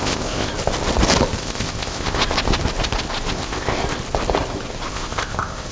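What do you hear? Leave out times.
Makeup sponge dabbing liquid foundation onto the face.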